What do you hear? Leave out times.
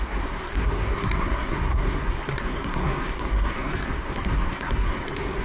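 Computer mouse clicking repeatedly at an irregular pace, over a steady low electrical hum.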